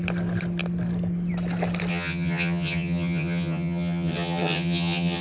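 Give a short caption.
A hooked fish fighting on a spinning rod: sharp irregular clicks from the spinning reel as the line is worked, and water swirling and sloshing where the fish breaks the surface, over a steady low hum.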